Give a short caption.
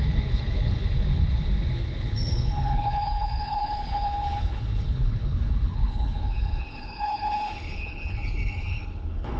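London Underground District line S Stock train moving along the platform: a steady low rumble of wheels on rail.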